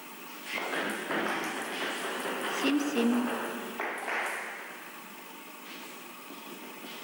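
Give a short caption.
Table tennis ball being struck with rubber-faced bats and bouncing on the table during a rally.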